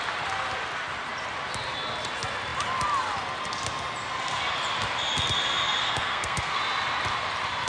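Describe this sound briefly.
Busy volleyball tournament hall: a constant din of many voices, with players and spectators calling out, over sharp scattered thuds of volleyballs being struck and landing on several courts, in a large hall.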